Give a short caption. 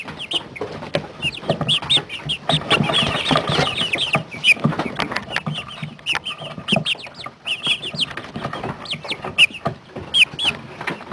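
A brooder full of 40-day-old chicks peeping and clucking, many short high calls overlapping, in busier and quieter stretches.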